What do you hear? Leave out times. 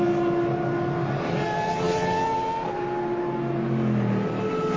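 Several Formula One cars' 3.0-litre V10 engines running at high revs through a corner, one after another, their engine notes rising and falling as the cars pass.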